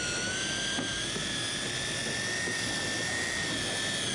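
Electric fishing reel's motor whining steadily as it winds line in against a hooked fish, the pitch wavering slightly, over a constant rushing noise.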